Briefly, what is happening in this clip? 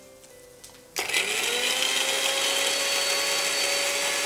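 Electric mixer grinder grinding sweet corn kernels.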